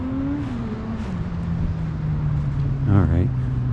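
A motor engine running with a steady drone; its pitch drops about a second in and then holds level. A brief voice is heard about three seconds in.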